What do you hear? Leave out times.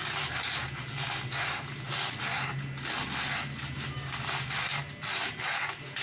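Kitchen knife chopping spring onions on a plastic chopping board.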